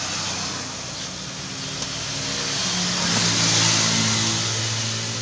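A motor vehicle's engine running, getting louder to its loudest about three and a half seconds in, with a shift in pitch just before, then easing off.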